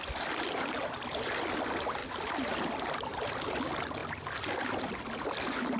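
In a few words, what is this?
lake waves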